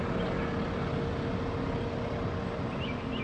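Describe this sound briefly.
Single-decker city bus driving by and pulling away, with a steady engine whine over even street traffic noise.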